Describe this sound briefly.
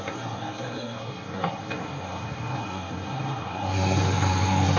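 JCB 3DX backhoe loader's diesel engine running steadily as the backhoe digs and loads soil.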